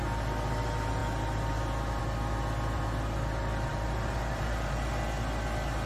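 Engine of a large Hoist FR-Series forklift running steadily at low speed as the truck creeps forward, a constant low hum with no revving.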